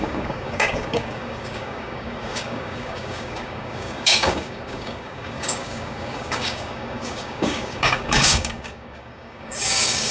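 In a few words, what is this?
pressure pot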